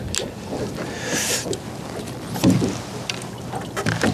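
Fishing rod and reel handled in a small boat: a sharp click, a brief hiss, then a heavier knock about two and a half seconds in and a few lighter clicks and knocks as the rod is set into a holder.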